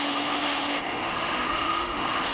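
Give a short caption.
Steady whir of an electric motor driving a spinning grinding wheel, with scraping and grinding as young coconut husk is shaved down. The sound shifts slightly a few times but never stops.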